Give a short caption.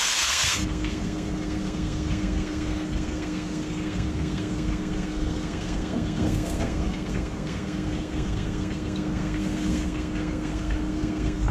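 A halved whole fish frying in a pan of hot cooking oil.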